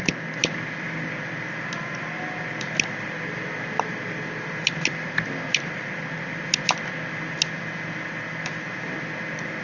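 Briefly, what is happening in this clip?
Irregular clicks of a computer mouse and keyboard, some in quick pairs, over a steady low hum of computer and room noise.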